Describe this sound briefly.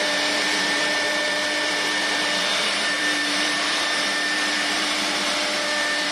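CNC router running: the steady whine of its spindle over the loud, even rush of dust extraction.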